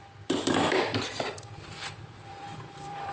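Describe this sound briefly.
Steel pliers being handled and set down on a hard surface.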